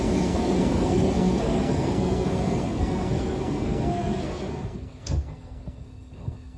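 Merseyrail Class 507 electric multiple unit pulling away from the platform into a tunnel, its motors and wheels running loud and slowly fading as it recedes. About four and a half seconds in, the sound cuts to the quieter inside of a train carriage, with a low steady hum and a few clicks.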